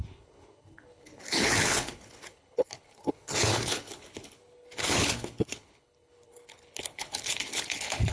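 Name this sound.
plastic wrap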